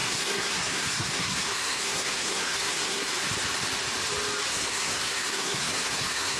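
Steady background hiss at an even level, with faint indistinct low sounds underneath.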